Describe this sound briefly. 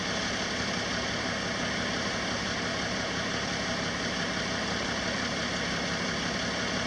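Six-cylinder diesel engine of a 1982 International S1954 bucket truck idling steadily.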